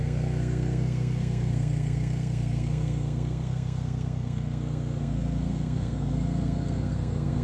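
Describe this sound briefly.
Chery one-ton mini excavator's Briggs & Stratton 13.5 horsepower engine running at a steady speed while the machine digs, its pitch shifting only slightly as the load changes.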